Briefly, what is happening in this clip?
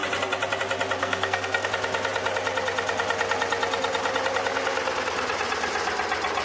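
Société Française Vierzon 402 tractor's single-cylinder two-stroke semi-diesel engine running with its characteristic 'poum poum poum' beat as the tractor is driven.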